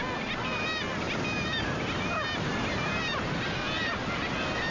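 Surf breaking and washing in a steady rush, with a flock of birds calling over it in many short, arching, repeated calls.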